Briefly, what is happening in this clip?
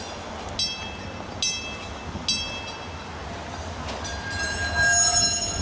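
PCC streetcar's steel wheels squealing on the rails over a low rumble.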